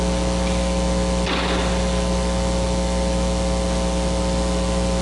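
Steady electrical mains hum, a low buzz with several even overtones, from the recording chain. A brief faint rustle or breath comes about one and a half seconds in.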